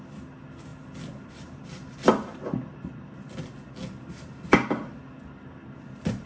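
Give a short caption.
Kitchen knife chopping a red onion on a cutting board.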